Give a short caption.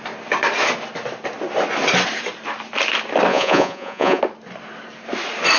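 Small cardboard parts boxes being lifted out of a shipping carton and set down on a wooden table: irregular rustles, scrapes and light knocks.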